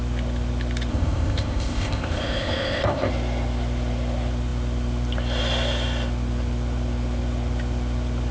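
A single sharp clack about two and a half seconds in as a plastic super glue bottle is set down on the work board, over a steady low electrical hum, with a faint hiss twice.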